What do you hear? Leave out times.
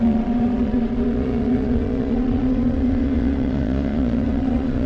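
BMW S1000RR inline-four engine running at steady high revs while riding.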